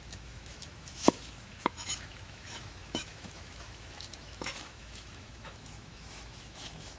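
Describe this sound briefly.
Large knife cutting through a whole pineapple's tough rind on a wooden chopping board: scratchy crunching with a series of sharp knocks as the blade strikes the board.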